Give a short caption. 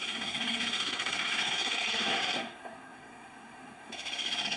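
Bowl gouge cutting into a wood bowl blank spinning on a lathe.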